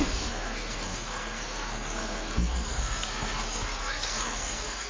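Insect chirping in a high-pitched, fast and even pulse, cricket-like, running steadily.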